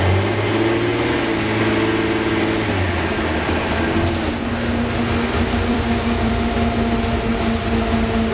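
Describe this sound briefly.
Optare Solo M950 bus's Cummins ISBe diesel engine and Allison 2100 automatic gearbox heard from inside the passenger saloon while driving.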